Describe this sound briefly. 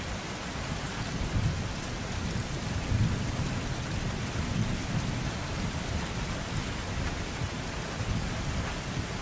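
Steady rain falling.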